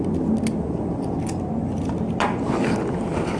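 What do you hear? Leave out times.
About half a dozen sharp, irregularly spaced clicks from a metal 12 V toggle flick switch being handled and fitted with its rubber ring.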